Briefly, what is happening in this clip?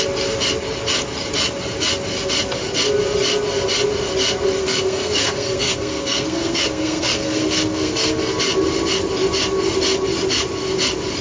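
Breath of fire.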